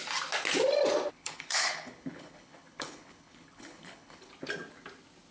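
A drink can handled and then drunk from in gulps, with a sharp click about one and a half seconds in and fainter gulping sounds after it.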